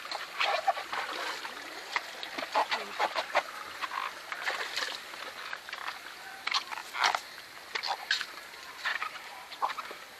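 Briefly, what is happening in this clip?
Overlapping voices of many people, with scattered short shouts and calls coming irregularly.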